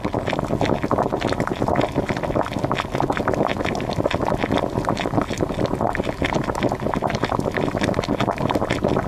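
Water at a rolling boil in a steel pot: a dense, irregular run of bubbling pops and gurgles.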